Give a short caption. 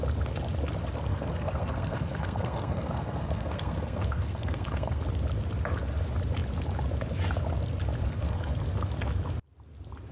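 Creamy Marsala gravy sauce bubbling at a simmer in a cast-iron skillet, with scattered light clicks and knocks from a spatula in the pan.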